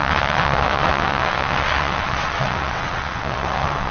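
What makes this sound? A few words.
wind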